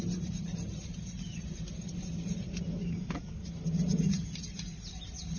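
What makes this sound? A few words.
parts cleaning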